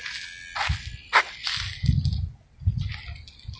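Footsteps and handheld camera handling noise: irregular soft thumps with a few short clicks and rustles, from someone walking.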